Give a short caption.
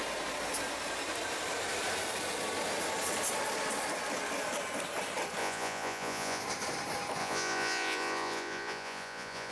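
A string of Union Pacific EMD diesel locomotives running light passes close by, their engines loud and their wheels clicking over the rail joints.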